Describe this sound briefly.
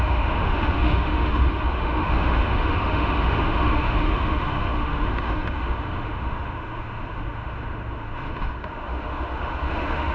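Motorcycle underway on the road: a low engine rumble under steady wind and road noise.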